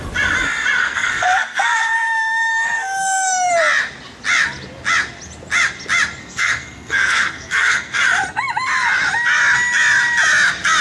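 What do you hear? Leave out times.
Rooster crowing.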